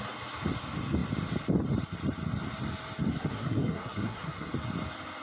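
Hyundai crawler excavator's diesel engine and hydraulics running as it works its loaded bucket, an uneven low rumble with a faint steady whine above it.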